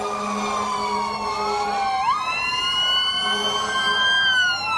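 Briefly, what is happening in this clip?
Sirens of several emergency vehicles (fire truck, police car and ambulance) sound together as the vehicles pass in procession.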